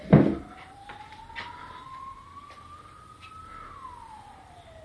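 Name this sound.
siren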